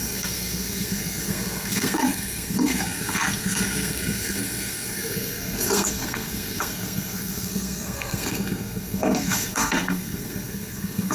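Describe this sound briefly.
A perforated steel skimmer clinking and scraping against a kadai of hot oil as fried bondas are lifted out, over a faint sizzle of the oil.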